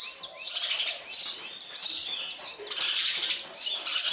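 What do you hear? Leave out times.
House sparrows chirping: a dense run of quick, high chirps, loud and near-continuous.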